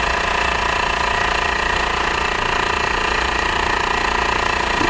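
Homemade 10cc pressurized rhombic-drive Stirling engine running steadily under load from its generator at about 1,740 rpm, a fast, even mechanical beat.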